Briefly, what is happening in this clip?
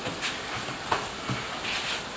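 Light, scattered taps and clicks of hands working dough and kitchenware on the table, about half a dozen over a steady background hiss.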